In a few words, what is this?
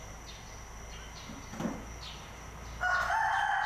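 rooster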